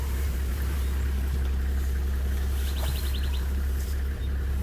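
Safari vehicle's engine idling, a steady low hum. About two and a half seconds in, a short high-pitched trill of rapid ticks.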